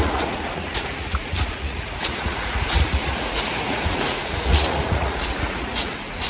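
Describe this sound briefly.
Gentle sea surf washing on a pebbly shore, with wind rumbling in gusts on the microphone and scattered sharp clicks.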